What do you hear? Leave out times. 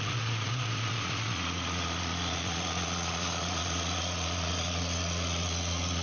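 Heavy diesel dump truck engines pulling slowly up a steep grade under load.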